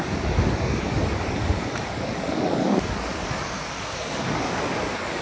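Ocean surf washing onto a sandy beach, with wind buffeting the microphone in a low rumble that is strongest in the first few seconds.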